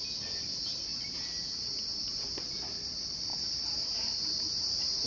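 A chorus of insects shrilling steadily at a high pitch, without a break.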